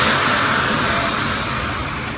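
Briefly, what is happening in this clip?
Drop tower ride in action.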